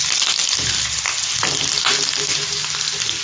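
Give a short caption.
Tempering spices, curry leaves and green chilli sputtering and crackling in hot oil and ghee in a kadhai, stirred with a wooden spatula.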